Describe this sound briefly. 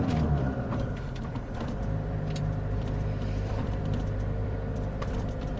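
Toyota Toyoace cab-over truck's 3L 2.8-litre four-cylinder diesel, heard from inside the cab while driving.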